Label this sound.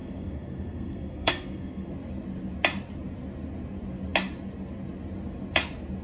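metronome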